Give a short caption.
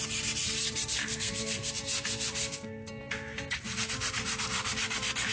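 Hand sanding of a steel sledgehammer head with 500-grit sandpaper: quick, repeated back-and-forth rubbing strokes of abrasive paper on metal.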